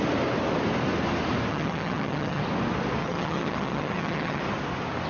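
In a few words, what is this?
traffic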